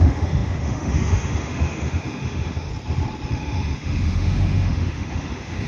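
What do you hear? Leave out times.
Low, uneven rumble of a city bus driving round a roundabout at a distance.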